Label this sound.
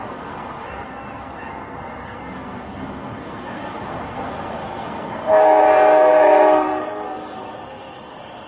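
train horn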